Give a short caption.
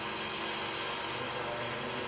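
Universal testing machine running steadily while it loads a rod specimen in tension, the test nearing peak load before necking and rupture.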